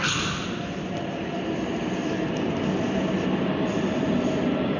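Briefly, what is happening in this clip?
Madrid Metro train running in the station below, a steady rumble with a slowly falling whine that grows louder.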